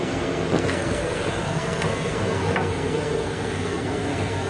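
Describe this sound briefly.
Flush cycle of an MTA Long Island Rail Road M7 railcar's stainless steel toilet.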